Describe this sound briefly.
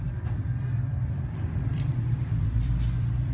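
Steady low mechanical rumble with a few faint light clicks.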